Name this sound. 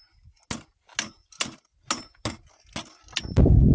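stick strikes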